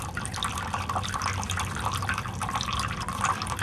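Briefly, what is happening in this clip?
Small ornamental gnome fountain running: thin streams of water falling from a leaf-shaped hat into shallow basins, a steady trickle and patter of drips and splashes.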